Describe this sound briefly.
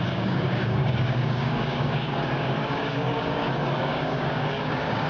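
Several dirt-track race cars running laps together, a continuous loud blend of engines with pitch wavering up and down.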